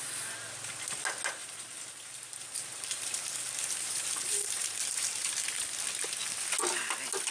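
Sharp metal clicks and knocks as a stuck pump housing on a Toyota 2C diesel's cylinder head is rocked and pried loose by hand and screwdriver, with the engine stopped. There are two clicks about a second in, then a quick scatter of clicks and taps near the end.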